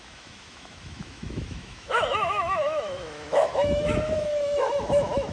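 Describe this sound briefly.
Several free-roaming dogs barking and yelping in repeated bouts, with short lulls between. This is typical of a pack barking at a stranger it is following.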